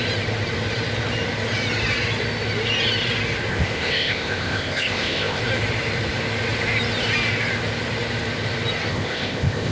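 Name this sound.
gulls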